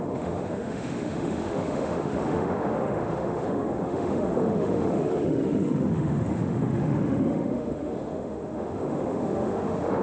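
Steady drone of a moving road vehicle, its engine noise mixed with the rush of travel, dipping briefly about eight seconds in.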